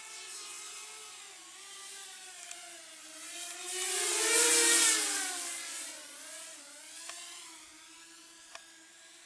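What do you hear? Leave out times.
Walkera Rodeo FPV racing quadcopter's motors and propellers whining, the pitch wavering up and down with the throttle.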